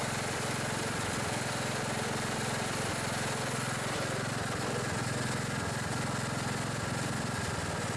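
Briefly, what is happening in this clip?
Kohler Command 14 OHV single-cylinder engine on a riding mower running steadily.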